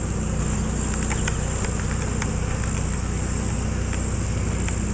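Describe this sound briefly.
Honeybees at a hive entrance: a steady, continuous low buzz from many bees flying and crawling at once.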